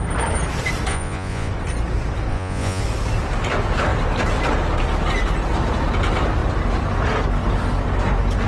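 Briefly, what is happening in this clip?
Road traffic crossing a railway level crossing: cars and lorries drive over the rails, each passing wheel giving a sharp knock or clatter over a steady rumble of tyres and engines.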